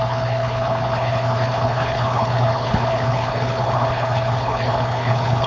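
Hot air rework station running steadily: a constant fan whoosh over a low electrical hum, with a faint tick about halfway through.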